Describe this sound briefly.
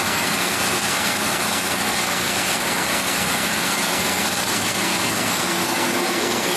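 Concrete mixer truck's engine running at a steady idle, a continuous drone.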